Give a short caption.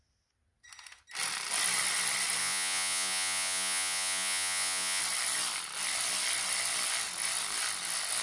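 Yato cordless electric ratchet running under power on an engine bolt, its motor and gearhead whirring steadily.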